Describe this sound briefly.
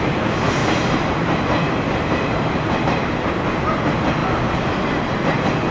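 JR East 115 series electric multiple unit pulling away, its wheels running over the rails and points.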